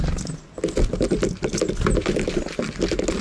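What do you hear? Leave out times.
Eurasian blue tits pecking at seed-and-fat balls and hopping on a ceramic plate: a rapid, irregular run of taps and clicks.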